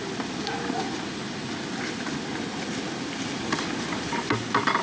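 Steady outdoor hiss, with a few sharp clicks and knocks near the end, the loudest about four and a half seconds in.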